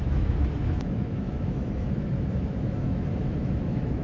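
Jet airliner's engines and airflow heard from inside the cabin during takeoff and climb: a loud, steady low rumble.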